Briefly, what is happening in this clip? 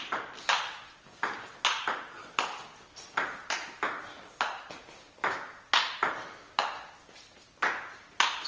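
Table tennis rally.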